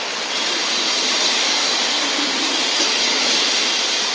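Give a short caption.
Thameslink Class 700 electric multiple unit running alongside the platform: a steady rush of wheels on rail.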